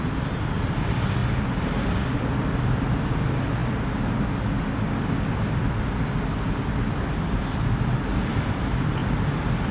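Steady low rumbling outdoor noise with a fainter hiss above it, even throughout, with no distinct events.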